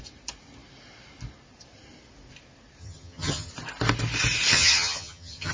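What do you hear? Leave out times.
A few faint light taps.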